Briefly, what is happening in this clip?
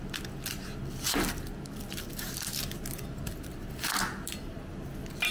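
Kitchen knife chopping garlic on a bamboo cutting board.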